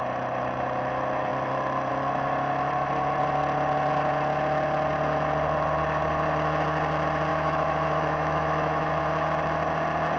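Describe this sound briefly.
Formula Vee racing car's air-cooled Volkswagen flat-four engine, heard onboard as the car drives away.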